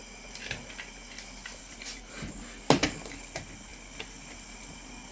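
A few faint clicks and one sharper knock about two and a half seconds in, as a toy police car is set down and moved on wooden toy railway track.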